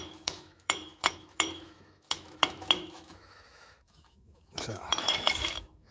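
Sharp, ringing clinks of a saw-scored quartz block being knocked to break out the pieces between the crisscross cuts, about three a second for the first three seconds. Two short bursts of rapid clattering follow near the end.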